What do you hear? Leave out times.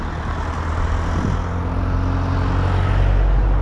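Road and tyre noise heard inside the cabin of a Tesla Model 3 Long Range electric car on the move, with no engine sound.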